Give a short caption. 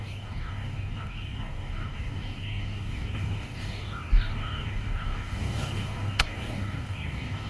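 Many short, repeated bird calls over a low steady hum.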